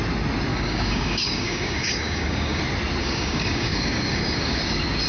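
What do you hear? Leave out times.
Double-stack container well cars of a CSX freight train rolling past: a steady rumble of steel wheels on rail.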